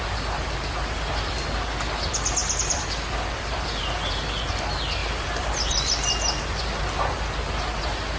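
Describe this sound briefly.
Birds calling over a steady hiss.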